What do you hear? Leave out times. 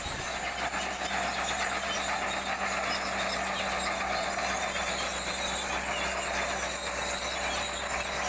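Caterpillar D8 crawler tractor working under load while pulling a deep plough: steady diesel engine noise with clanking steel tracks and a steady high-pitched squeal.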